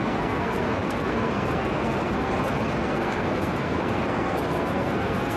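Steady city street background noise, a constant hum of traffic with no distinct events standing out.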